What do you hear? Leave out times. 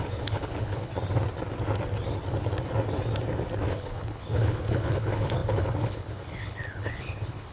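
Wood campfire crackling and popping.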